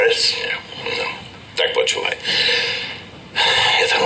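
Men's voices speaking indistinctly, with a louder stretch near the end.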